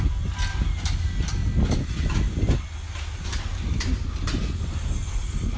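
Wind rumbling on the microphone, with scattered sharp clicks and taps at irregular intervals.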